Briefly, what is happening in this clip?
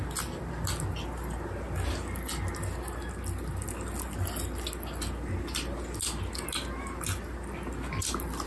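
Close-miked chewing and wet mouth smacks while eating roast chicken by hand, with short scattered clicks throughout.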